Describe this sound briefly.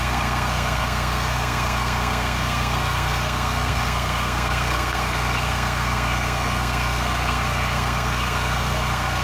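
Steady machine hum that does not change in level or pitch.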